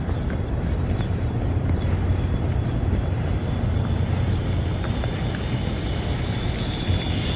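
Steady low rumble of distant city traffic. A faint high whine comes in near the end.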